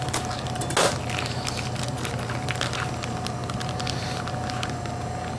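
Plastic bag crinkling and crackling as gloved hands handle and open it, with a sharper crackle about half a second in and another near the end, over a steady faint hum.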